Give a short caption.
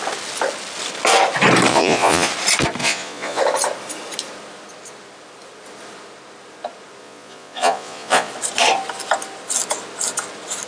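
Screws being driven with a hand screwdriver into a fan and metal miner case.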